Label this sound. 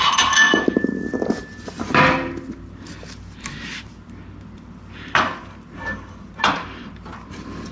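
hardware handling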